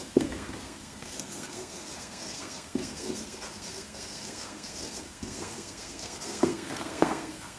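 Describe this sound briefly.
Handwriting: a pen scratching out text in runs of short strokes, with a few light taps in between.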